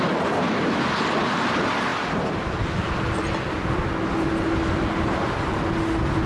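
Jet airliner engines, a steady roar with wind buffeting the microphone. About two and a half seconds in, the sound changes to the steadier running of a Boeing 747's four jet engines as it rolls along the runway, with a low steady hum.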